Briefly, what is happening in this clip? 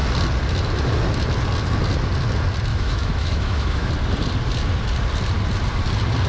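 Steady wind rumble buffeting the microphone of a camera on a moving bicycle, with traffic noise underneath.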